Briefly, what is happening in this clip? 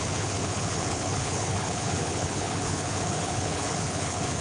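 Vladimirets T-25 tractor's air-cooled two-cylinder diesel running steadily under load, together with the Bizon Z020 combine's header and threshing machinery, heard from the tractor cab while cutting wheat.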